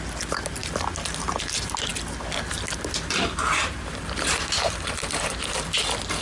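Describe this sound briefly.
A pet eating crushed dry kibble mixed with chicken from a stainless steel bowl: a long run of quick, faint crunches and chewing clicks.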